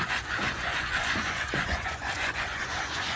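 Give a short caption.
Boston terriers panting steadily and quickly, out of breath from running and playing.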